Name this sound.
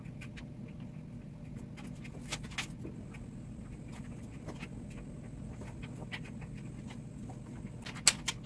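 phone handling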